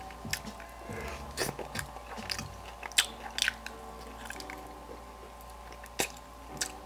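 Close-up chewing and biting on a glazed barbecue pork rib eaten off the bone, with irregular sharp mouth clicks and smacks.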